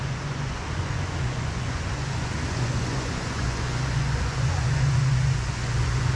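A steady low mechanical hum with a rushing noise over it, growing a little louder in the second half.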